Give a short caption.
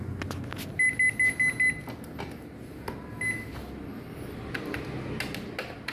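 Ricoh MP 4002/5002 copier's operation panel beeping during start-up.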